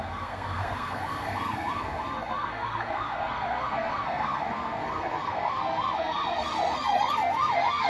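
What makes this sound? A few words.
siren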